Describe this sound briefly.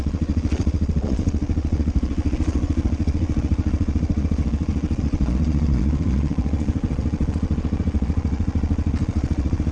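Dirt bike engine running steadily at fairly low revs as the bike rides down a rocky trail, with a few sharp clicks and knocks from the bike over stones.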